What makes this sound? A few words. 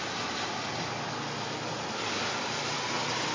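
wind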